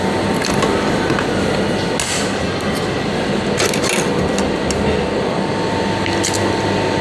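Steady machine hum with a faint held tone, broken by a handful of short sharp clicks and clacks. The loudest is a little over two seconds in, a quick pair comes near four seconds, and two lighter ones come towards the end.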